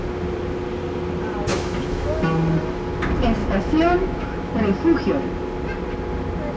Soundscapes > Urban
Estaciones Refugio y Juarez
Public address system announcing arrival to Refugio and Juárez train stations in Guadalajara, México. This is a long one, as it includes the trip between the two stations and also the ambience sounds of going out to the street.